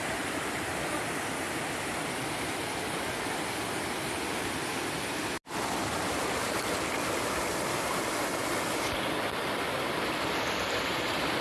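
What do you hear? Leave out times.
Shallow stream rushing over rocks and small rapids: a steady, even rush of water.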